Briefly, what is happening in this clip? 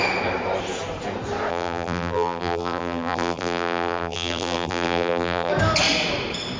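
Squash rally.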